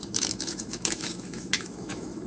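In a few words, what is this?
plastic packaging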